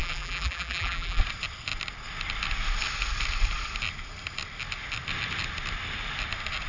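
Skis sliding and scraping over hard-packed groomed snow, with wind rumbling on the camera's microphone; the noise swells and dips unevenly, with a few sharper scrapes.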